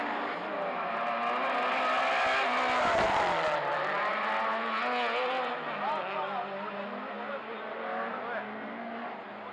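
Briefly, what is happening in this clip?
Racing car engines revving hard as cars pass on the circuit.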